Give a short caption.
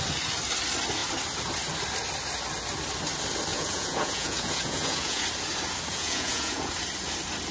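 Pressure washer's high-pressure water jet hissing steadily as it blasts caked mud off a tractor-mounted rotary tiller.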